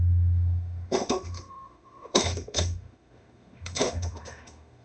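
Hard parts of a live-streaming kit being handled: short bursts of clicking and clattering, three times, with a loud low rumble of handling noise in the first second.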